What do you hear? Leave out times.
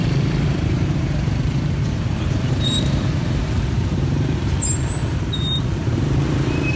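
Steady low rumble of street traffic with motorbike engines running close by, and voices talking faintly in the background now and then.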